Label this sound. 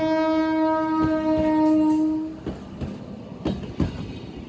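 train horn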